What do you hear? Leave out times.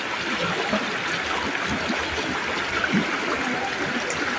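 Floodwater flowing steadily down a flooded lane, a continuous running-water sound with small irregular gurgles.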